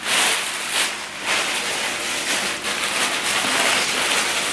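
Black plastic bag rustling and crinkling steadily as it is handled and unwrapped, with surges as it is pulled and squeezed.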